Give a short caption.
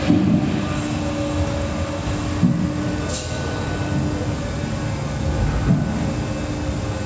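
Cooperage barrel-hooping machinery running with a steady hum, with a few short knocks and clanks scattered through it, about five in all.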